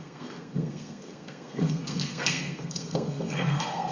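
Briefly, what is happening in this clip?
Scattered light clinks and knocks of tools and metal parts being handled.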